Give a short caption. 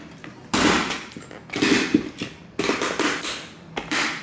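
Cowboy boots stomping on and grinding the crushed remains of model train houses.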